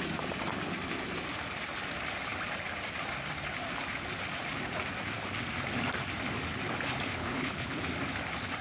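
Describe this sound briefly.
Steady rushing of water from a pond aerator spraying at the surface.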